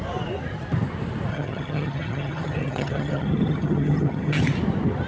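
Indistinct spectator talk, louder in the second half, with a single sharp knock about four seconds in.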